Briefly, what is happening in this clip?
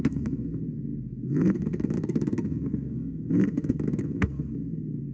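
Cammed 5.3-litre V8 of a 2006 GMC Sierra, breathing through long-tube headers and Cherry Bomb glasspack mufflers, idling.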